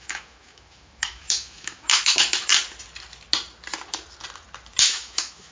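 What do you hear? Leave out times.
The packaging of a new DDR3 laptop RAM module being handled and opened: clusters of sharp crackles and clicks, with quiet gaps between them.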